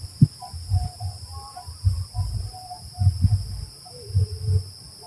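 Steady high-pitched insect chorus, with gusts of wind buffeting the microphone in low, irregular rumbles every second or so.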